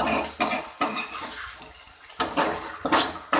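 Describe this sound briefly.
A perforated metal skimmer stirring thick chicken gravy and scraping around a metal pot: wet squelching with irregular scrapes and knocks of the ladle on the pot.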